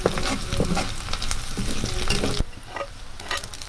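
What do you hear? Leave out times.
Mustard seeds popping in hot oil in a metal kadai.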